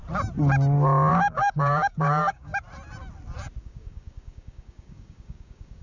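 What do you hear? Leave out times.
Geese honking.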